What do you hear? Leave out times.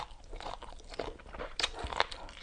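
A person chewing crisp, crunchy stir-fried food close to a clip-on microphone: a steady run of sharp crunches.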